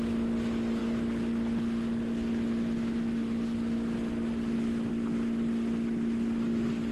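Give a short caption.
Outboard motor of a small boat running at a constant speed, an even hum that never changes pitch, over a steady hiss of water and wind rushing past.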